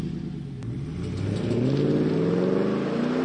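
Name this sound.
car engine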